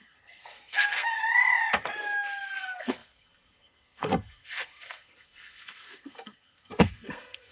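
A rooster crows once, one long call starting about a second in and lasting about two seconds, its pitch wavering and then sliding slightly down. Later come a few short dull knocks as a wooden post is set upright in a hole in an earth floor.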